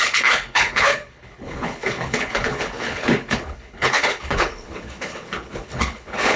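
Latex 260 modelling balloons squeaking and rubbing against one another in short, irregular squeaks as they are twisted and tucked together by hand.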